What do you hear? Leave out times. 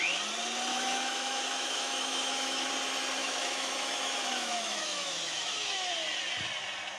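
Electric pipe threading machine's motor starting and running with a steady whine as it turns a threaded GI pipe.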